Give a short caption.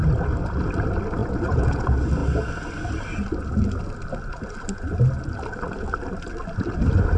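Underwater sound of a scuba diver breathing through a regulator.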